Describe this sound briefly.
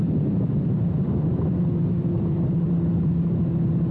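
2006 Suzuki GSX-R1000's inline-four engine through a full carbon/titanium Yoshimura exhaust, running at steady cruising throttle.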